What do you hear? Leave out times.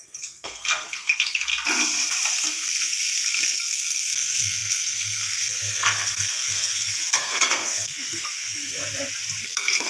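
Rice sizzling in hot oil in a large aluminium pot, with a metal spoon scraping and knocking against the pot as it is stirred.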